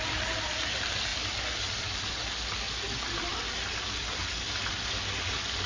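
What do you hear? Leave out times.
Breaded chicken thighs deep-frying in hot oil in a pan: the oil sizzles steadily.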